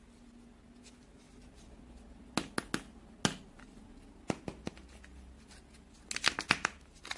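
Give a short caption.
Foil and plastic-film wrapping of a Kinder Joy egg being torn and peeled off, crinkling.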